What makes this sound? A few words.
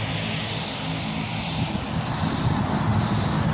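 airplane engine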